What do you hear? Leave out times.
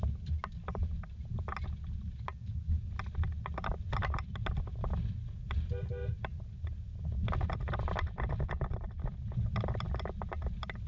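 Inside a vehicle driving fast over a rough dirt trail: a steady low rumble of engine and tyres, broken by frequent sharp knocks and rattles as it jolts over rocks and ruts.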